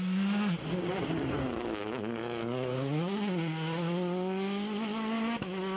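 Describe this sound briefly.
World Rally Cars of 2016, Hyundai i20 WRC and Volkswagen Polo R WRC, revving hard through their 1.6-litre turbocharged four-cylinder engines, in a string of separate passes. The engine note repeatedly climbs and drops with the gear changes and braking.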